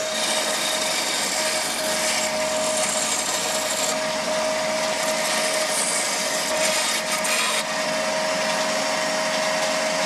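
Power tools cutting wood: a drill press turning a circle cutter through a wooden board, then a band saw trimming the board. A steady motor hum runs under it, and the sound changes abruptly twice along the way.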